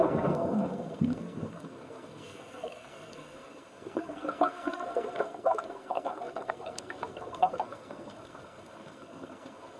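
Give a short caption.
Scuba diver breathing through a regulator underwater.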